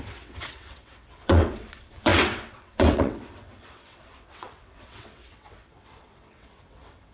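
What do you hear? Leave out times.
Black plastic tubs handled while being tipped out over a worm bin.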